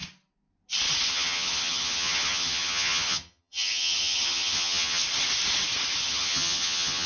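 Compressed-air blow gun on a compressor airline hissing loudly in long blasts through a small brass carburettor idle jet, blowing dirt out of its tiny holes. The air cuts off about half a second in, then comes in two long blasts, and another starts right at the end.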